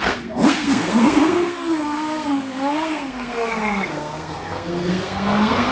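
Volvo S40 BTCC super touring car's 2-litre naturally aspirated five-cylinder engine with individual throttle bodies being revved in quick throttle blips, its pitch jumping up and down, then running with a pitch that rises and falls more slowly.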